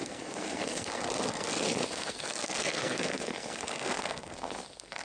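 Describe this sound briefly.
Fabric of a deflated inflatable air-pole tent rustling and crinkling as it is rolled up tightly by hand.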